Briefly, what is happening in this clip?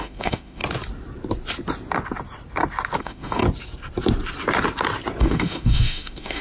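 Adhesive foam dimensionals being peeled off their paper-lined backing sheet: irregular small crackles and tearing sounds of paper and adhesive.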